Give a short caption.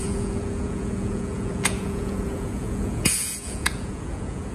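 Pneumatic spring-return quarter-turn actuator on a 40 mm butterfly valve cycling.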